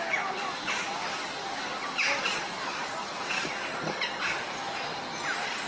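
Birds chirping: short, high, falling calls every second or so, the loudest about two seconds in, over a steady outdoor background hiss.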